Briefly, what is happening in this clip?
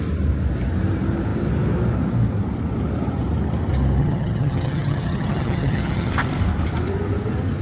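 Road traffic.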